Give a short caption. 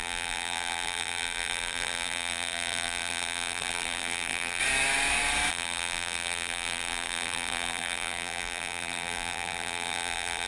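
Racing go-kart engine at full throttle.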